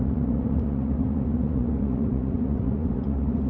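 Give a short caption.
Steady in-cab drone of a pickup cruising at highway speed: its 3.0 L Duramax inline-six turbo diesel running with raised RPMs during an active DPF regeneration, under road and tyre noise.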